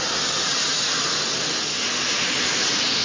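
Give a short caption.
Small turbine engine of a radio-controlled model jet running, a high whine over a rushing exhaust. It dips a little.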